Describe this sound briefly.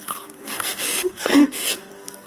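A chocolate milk carton's plastic screw cap being twisted open and its seal pulled off.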